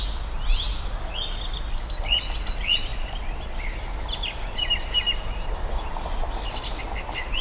21:51 Berlin, Wuhletal - Wuhleteich, wetland
Deutschland, 15 June 2021